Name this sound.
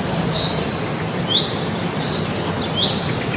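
birds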